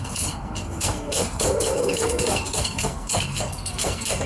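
Clicks and small knocks of two budget camera tripods' heads and centre columns being handled, pressed and wobbled, a rapid irregular run of them.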